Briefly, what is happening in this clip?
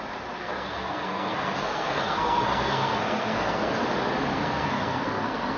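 Street traffic noise.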